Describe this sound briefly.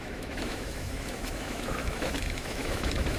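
A Cube Stereo Hybrid e-mountain bike descending a dirt forest trail at speed: a steady rough rumble of knobby tyres over dirt and roots, with the rattle of the bike and several sharp knocks as it hits bumps.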